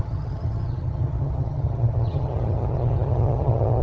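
A steady low vehicle rumble with a hiss that builds near the end, and faint high chirps twice.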